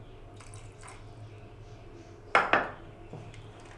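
Wooden spoon stirring soup in a metal cooking pot, knocking against the pot a few times, the loudest knock about two and a half seconds in, over a low steady hum.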